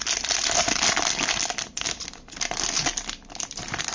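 Plastic blind-box packaging crinkling and crackling as hands open it and pull out the item inside.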